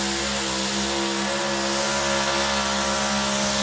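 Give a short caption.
Modified pulling pickups' engines at high revs as they drag a weight-transfer sled. The engine note climbs at the launch and holds steady.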